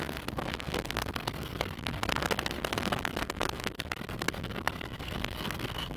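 Steady road and wind noise of a moving vehicle, with frequent crackles of wind buffeting the microphone.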